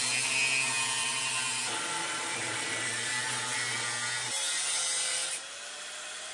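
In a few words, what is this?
power tool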